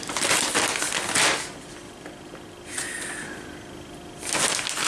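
Plastic postal satchel crinkling and rustling as it is handled, in two spells: through about the first second and a half, and again near the end, with a quieter lull between.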